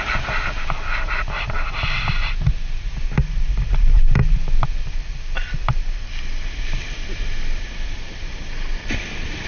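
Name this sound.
wind and surf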